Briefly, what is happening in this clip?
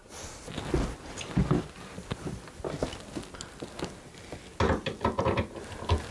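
Hand tool tightening the screws on a metal TV wall-mount plate: bursts of rapid clicking.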